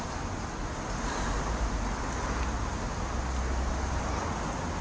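Steady city street ambience: traffic noise with a constant low rumble and no distinct events.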